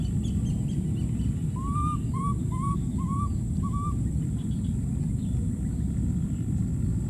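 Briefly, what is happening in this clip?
A baby macaque giving short rising coo calls in small groups of one to five, over a steady low rumble.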